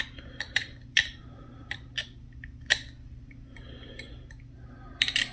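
Light, sharp clicks and taps of hard plastic miniature parts being handled in the fingers, scattered at irregular intervals, with a quick cluster of clicks about four and a half seconds in.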